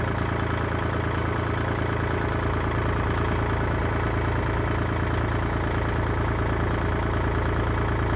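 Compact utility tractor's engine idling steadily.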